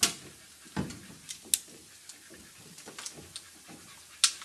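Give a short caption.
Porta Power hydraulic body ram being pumped to push a car's pillar outward.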